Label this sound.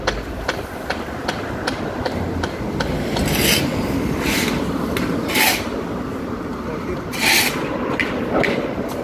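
footsteps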